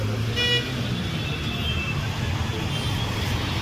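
Steady low rumble of street traffic with faint background voices, and a brief faint horn-like tone near the start.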